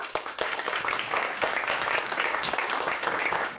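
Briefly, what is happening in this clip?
Audience applauding: a roomful of people clapping.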